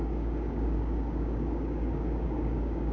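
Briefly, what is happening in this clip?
Steady low outdoor rumble of background noise, even throughout with no distinct events.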